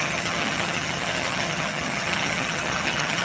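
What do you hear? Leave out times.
Kubota three-cylinder diesel engine of a rubber-tracked crawler carrier idling steadily.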